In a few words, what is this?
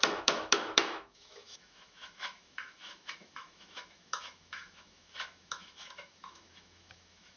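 hammer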